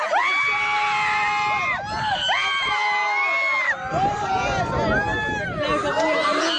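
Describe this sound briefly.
A group of riders on an amusement ride screaming and whooping together, long held screams overlapping one after another.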